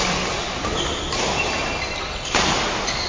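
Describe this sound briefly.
Badminton rally.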